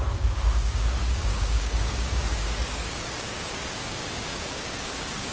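Steady static hiss, like a detuned television's white noise, with a low bass rumble fading out about three seconds in.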